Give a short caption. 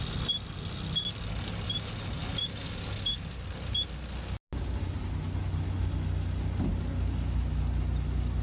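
Lorry's diesel engine running, heard from inside the cab.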